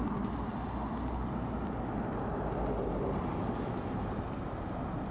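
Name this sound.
road traffic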